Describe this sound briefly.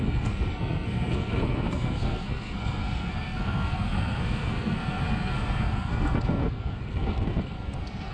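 Wind rushing over a bicycle-mounted camera's microphone at race speed, with road-bike tyre noise on the tarmac underneath and a few faint clicks.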